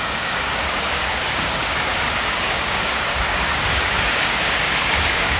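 Garden fountain jets and a stepped cascade of low waterfalls splashing into a pool: a steady, dense rush of falling water, growing slightly louder in the second half.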